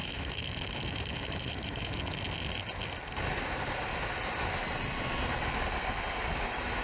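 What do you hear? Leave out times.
Triumph Street Triple R's 765 cc three-cylinder engine heard from onboard at track speed.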